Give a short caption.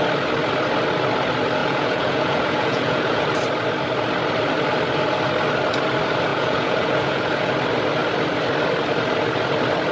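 A blower fan running with a steady hum, with a few faint light clicks.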